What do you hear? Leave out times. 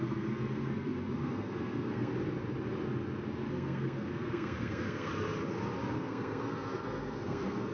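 A field of sport modified dirt-track race cars running laps, their engines a continuous loud drone that swells now and then as cars pass.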